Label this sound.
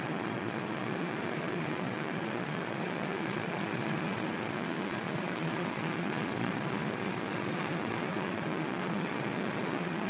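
freight train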